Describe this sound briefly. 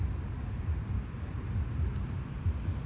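Wind buffeting the phone's microphone: an irregular, fluttering low rumble.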